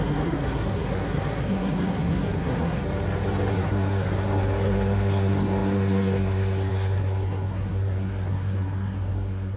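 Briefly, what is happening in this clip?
Commercial riding lawn mower's engine running steadily under load as it cuts tall, wet grass at the highest deck setting.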